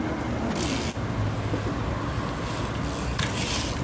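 BMX bike knocking on a concrete curb: three short sharp clicks, one about three seconds in and two close together near the end, over steady low street noise.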